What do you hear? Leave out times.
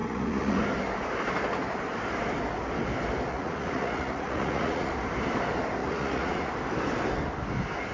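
Long Island Rail Road electric multiple-unit train approaching and running past the platform on the near track.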